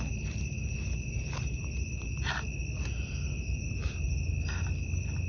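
Crickets trilling steadily in one unbroken high note, with scattered footsteps and small clicks over it.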